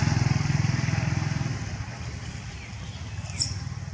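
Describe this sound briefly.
Engine of a passing motor vehicle.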